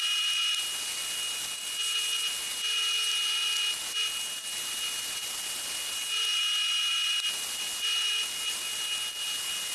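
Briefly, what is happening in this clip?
Wood lathe running with a steady high whine.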